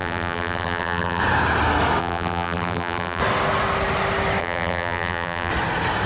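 Road traffic noise: a steady hum of passing cars that swells about half a second in.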